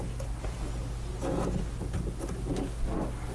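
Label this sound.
pumpkin carving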